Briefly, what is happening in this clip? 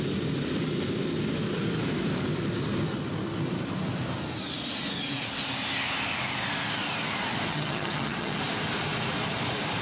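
Gas-turbine engine of a modified pulling tractor running under full load, with a loud high whine that climbs slowly in pitch and holds over heavy engine noise.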